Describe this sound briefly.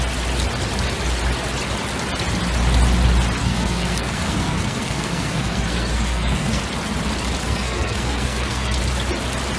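Shallow stream spilling over a low weir: a steady babble and splash of running water.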